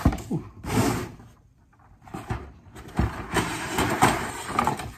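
Rustling and scraping of plastic and cardboard packaging handled by hand as thin metal decoy stakes are unpacked, in two spells with a short lull about two seconds in.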